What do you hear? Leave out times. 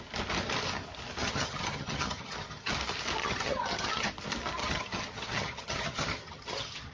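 Soft plastic wet-wipe packet crinkling and rustling in loud spells as it is opened and wipes are pulled out and handled.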